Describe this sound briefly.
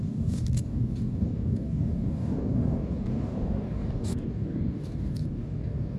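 A hand sifting through a pile of loose seashells, the shells scraping and clinking against each other in irregular scattered clicks over a steady low rumble.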